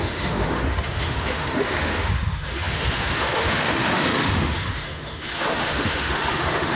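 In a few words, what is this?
ocean waves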